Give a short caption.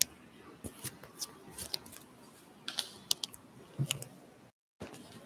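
Scattered light clicks and taps of small objects being handled, over quiet room tone.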